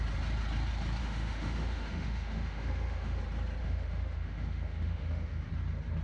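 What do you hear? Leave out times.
Naturally aspirated Perkins diesel engine idling steadily with an even low rumble, on its first run after winter storage.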